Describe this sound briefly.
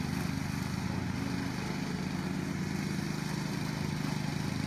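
Riding lawn mower's Loncin 6.5 hp single-cylinder engine running steadily while mowing.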